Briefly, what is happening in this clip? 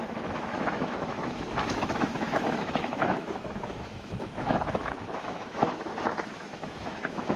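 Nukeproof Mega 275 mountain bike riding down a dirt jump trail: tyres rumbling over the ground, with irregular knocks and rattles over bumps and landings and wind on the microphone.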